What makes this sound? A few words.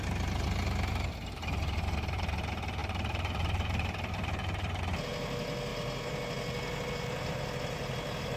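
tractor engine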